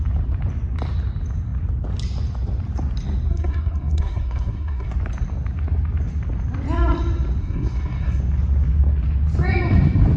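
A handler's short voice calls to a dog running an agility course, one about two-thirds of the way through and another near the end, over running footfalls and a steady low hum in a large hall.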